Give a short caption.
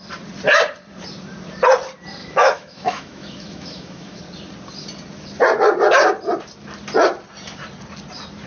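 Dogs in kennel runs barking on and off.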